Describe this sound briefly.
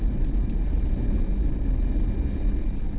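Steady low rumble of a vehicle cruising on an expressway: engine and tyre noise heard from inside the cab.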